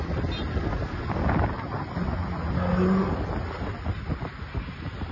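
Road traffic heard through heavy wind buffeting on the microphone, with a low engine rumble throughout. A steady low hum stands out for about a second midway.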